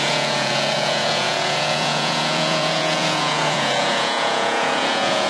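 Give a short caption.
Diesel engine of a tandem road roller running steadily under load as the roller drives, fuelled on heating oil.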